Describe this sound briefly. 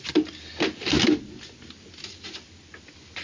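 Handling noise as a CD and a small black box are picked up off a towel-covered table: a few clicks, knocks and rattles.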